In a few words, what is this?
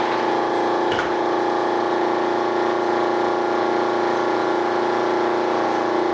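motor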